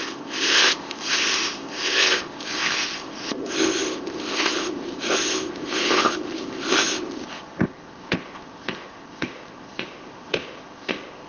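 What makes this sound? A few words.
crosscut saw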